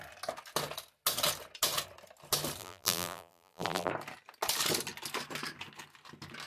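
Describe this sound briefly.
White plastic nebulizer housing being knocked and forced apart with tools.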